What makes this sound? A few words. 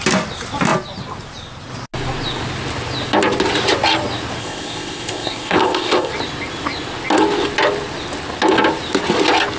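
ladle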